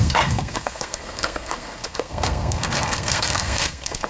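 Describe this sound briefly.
Cardboard hobby box of Panini Prizm football cards being opened and its foil-wrapped packs pulled out and stacked. Foil wrappers rustle and crinkle.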